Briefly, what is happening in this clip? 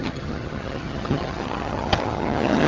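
Sea water sloshing and splashing around a kayak, with wind buffeting the microphone and a few sharp knocks.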